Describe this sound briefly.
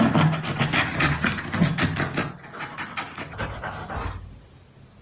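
A yellow Labrador Retriever and a German Shepherd puppy panting and making play noises as they tussle over a pillow.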